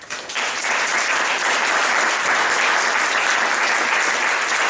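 Audience applauding: a few scattered claps at first, then full, steady clapping from about half a second in.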